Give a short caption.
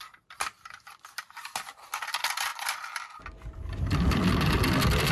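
Hard plastic toys being handled: clicks and short rattles as a plastic toy garbage truck's hinged bin lid is worked and the truck knocks against other toy cars in a cardboard box.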